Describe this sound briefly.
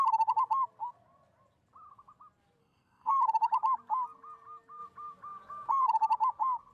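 Zebra dove (perkutut) singing.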